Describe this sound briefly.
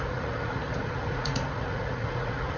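A handful of faint computer mouse clicks, some in quick pairs, over near-silent room tone.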